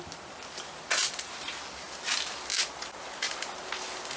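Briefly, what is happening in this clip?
Irregular crunches and clicks of footsteps on loose rubble and debris on a concrete floor.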